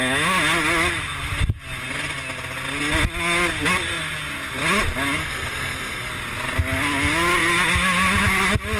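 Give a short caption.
A 2012 KTM 150 SX single-cylinder two-stroke motocross engine being ridden hard. Its pitch climbs in quick repeated sweeps through the gears and drops off again and again, with a few loud full-throttle stretches and occasional sharp knocks.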